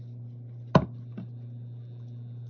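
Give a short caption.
Steady low hum with scattered handling noises from spice shaker bottles.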